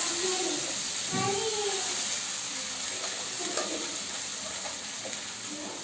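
Steady sizzling hiss from a pan on a gas stove as handfuls of washed fenugreek leaves are lifted from a steel colander and dropped into it, with a few soft clicks of leaves and steel.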